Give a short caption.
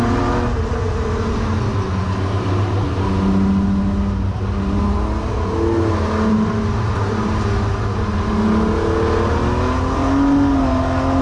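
BMW E36 M3's straight-six engine heard from inside the car's cabin, rising in pitch under acceleration and dropping back off the throttle, several times over, over a steady low rumble.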